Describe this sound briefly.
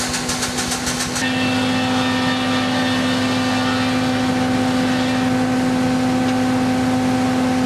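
A 1920s circular sawmill with a 56-inch insert-tooth blade running, giving a steady mechanical hum at a constant pitch.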